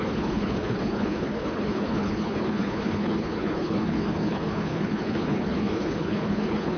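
R188 subway train on the IRT Flushing (7) line running, a loud, steady low noise that neither rises nor falls.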